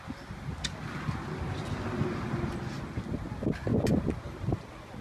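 Outdoor ambience of wind buffeting the microphone, with faint distant voices and a brief raised voice about three seconds in, and a couple of sharp clicks from handling the phone.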